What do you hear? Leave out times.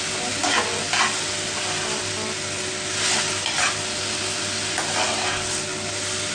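Tomatoes and chopped vegetables sizzling in a frying pan on a gas burner while a metal spoon stirs them, clicking and scraping against the pan.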